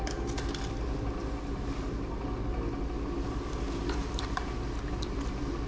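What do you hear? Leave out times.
A pot of curry fish in coconut milk simmering: a steady low rumble with scattered small clicks and pops.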